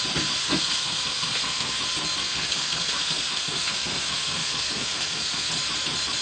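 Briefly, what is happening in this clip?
Bukobot FDM 3D printer printing: a steady hiss with a steady high tone, broken by short, irregular buzzes from the stepper motors as the print head and bed move.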